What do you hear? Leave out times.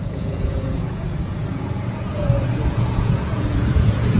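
Steady low rumble of distant traffic.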